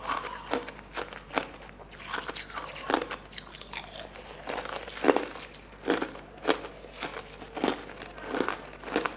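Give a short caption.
Crushed coloured ice crunched between the teeth close to the microphone.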